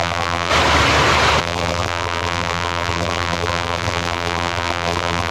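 A fast-flowing brook rushing over a stretch of white-water rapids: a steady, even rush of water.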